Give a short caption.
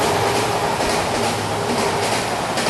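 Indian Railways express train with LHB coaches passing at full speed: a loud rush of wheels on rail with a regular clickety-clack over the rail joints.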